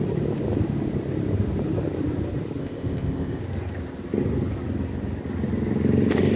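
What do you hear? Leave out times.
City street traffic: motor vehicles passing.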